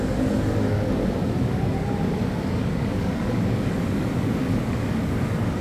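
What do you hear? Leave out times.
Electric commuter train at the platform: a steady low hum.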